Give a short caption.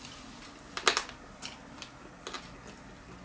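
Eating a jerk chicken wing by hand: faint scattered clicks and crunches of chewing.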